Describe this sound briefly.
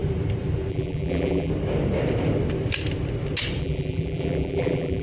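A steady low rumble with faint clicks.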